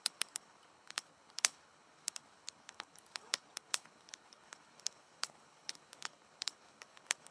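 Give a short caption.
Wood fire crackling, with irregular sharp pops and snaps, a few much louder than the rest.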